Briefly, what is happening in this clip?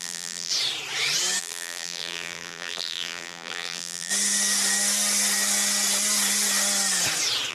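Battery-powered string trimmer edging grass against a concrete path.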